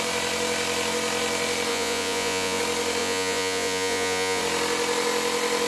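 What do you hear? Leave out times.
Straight die grinder with a small sanding disc running at a steady high-pitched whine while sanding paint off a rust blister on a car's steel wheel arch, down to bare metal.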